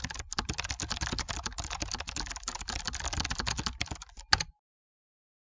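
Fast typing on a computer keyboard, a dense run of key clicks ending in one louder key press about four and a half seconds in, then the sound cuts off.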